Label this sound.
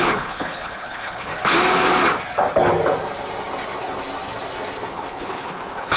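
electric motor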